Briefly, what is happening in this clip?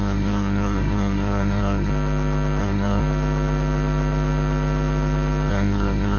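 Loud, steady electrical hum: a low buzz with a ladder of overtones that never changes, interference on the livecam's audio feed rather than any sound from the animals.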